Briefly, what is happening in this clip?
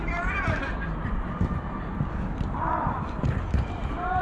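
Footballers shouting and calling to one another during a game on an artificial-turf pitch, with sharp thuds of the ball being kicked scattered throughout.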